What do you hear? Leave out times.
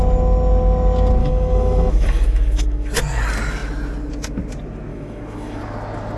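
A skid-steer loader's diesel engine running, heard from inside the cab.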